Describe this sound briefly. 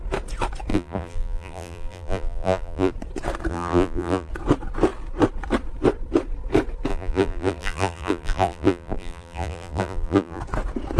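Close-miked crunching of shaved ice dusted with matcha powder: a spoon scraping and stirring through the ice in a plastic bowl and ice being chewed, a dense, unbroken run of crackles and crunches.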